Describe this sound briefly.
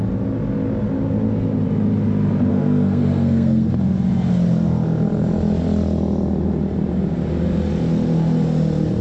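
Kawasaki Ninja ZX25R's 250 cc inline-four running through an aftermarket Akrapovic exhaust while ridden. The engine note rises and falls again and again as it accelerates and eases off.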